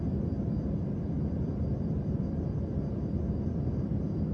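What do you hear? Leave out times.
Cabin noise inside an Embraer ERJ-145 regional jet: the steady drone of its rear-mounted Rolls-Royce AE 3007 turbofans, with a few faint steady whines on top.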